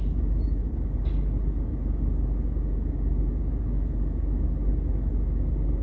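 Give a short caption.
Rear-loader garbage truck's engine running with a steady low rumble.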